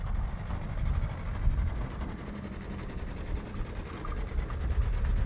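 Ursus C-328 tractor's two-cylinder diesel engine chugging as it pulls a loaded trailer along the road, its pulsing beat growing louder as it approaches near the end.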